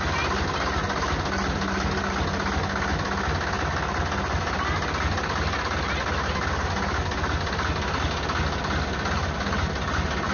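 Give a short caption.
Diesel tractor engine running at a low, steady speed with a rapid, even clatter.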